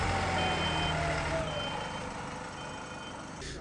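City bus with a MAN 6.8-litre diesel engine running, while its reversing alarm beeps about once a second, each beep about half a second long. A whine slowly falls in pitch, and the engine fades toward the end.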